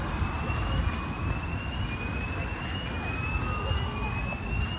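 Emergency-vehicle siren sounding a repeated two-tone pattern, each note about a second long and rising slightly, over steady city traffic rumble.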